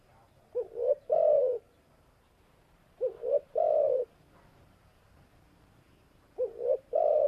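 Spotted dove cooing: three calls about three seconds apart, each two short coos followed by a longer one.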